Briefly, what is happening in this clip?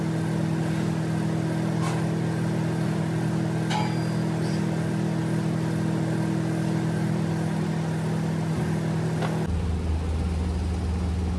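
A steady low machine hum, with a few sharp metallic knocks from dumbbells handled during a flat-bench dumbbell press set.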